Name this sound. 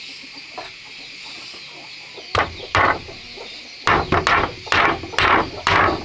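hammer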